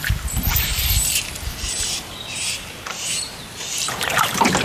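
A small hooked landlocked salmon splashing and thrashing at the surface on a fly line beside a canoe, with a run of sharp splashes and knocks in the last second.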